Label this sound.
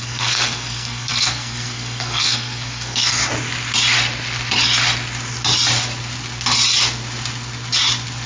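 wok stirring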